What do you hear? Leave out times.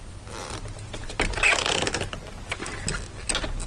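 Thomas & Betts hand crimpers squeezing a splice sleeve onto heavy-gauge wires.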